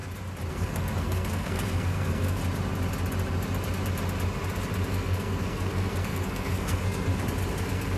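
Truck running along a rough dirt road, heard from inside its covered rear cargo bed: a steady low engine drone with road noise and many small rattles. It cuts off suddenly near the end.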